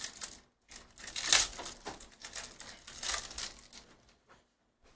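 Foil wrapper of a Panini Phoenix football card pack torn open and crinkled by hand, in several short bursts of crackle.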